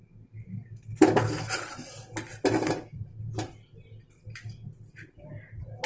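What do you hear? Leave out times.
A steel slotted spoon scraping and knocking against a metal pan as cooked potato filling is scooped out onto a plate.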